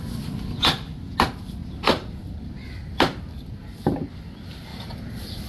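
Heavy knife chopping into a large fish on a wooden cutting surface: six sharp chops at uneven spacing, the last one softer.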